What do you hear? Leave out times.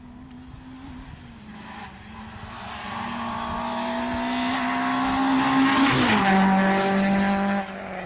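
Rally car engine at high revs approaching, rising in pitch and growing louder.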